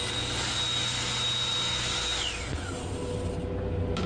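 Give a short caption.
Steady rumble of an M7 commuter railcar in motion, heard inside its small restroom.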